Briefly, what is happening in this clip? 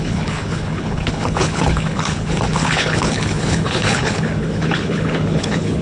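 Fillet knife cutting through a yellowtail snapper on a plastic cleaning table.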